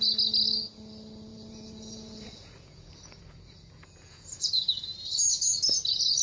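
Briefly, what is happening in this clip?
Small songbirds chirping and calling in repeated short phrases, mixed with close crunching and rustling as frozen leaves, twigs and litter are picked up by a gloved hand.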